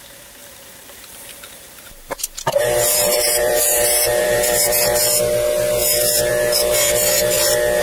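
A 6-inch bench buffer starts after a couple of clicks about two and a half seconds in, its motor humming steadily. A small 4140 steel cufflink part is pressed against its spinning Scotch-Brite wheel again and again in scratchy rasps, deburring the edges. The sound stops shortly before the end.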